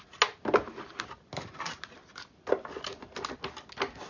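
A clear plastic embossing folder being handled and slid into a Cuttlebug embossing machine: a string of irregular sharp clicks and light taps of plastic on plastic.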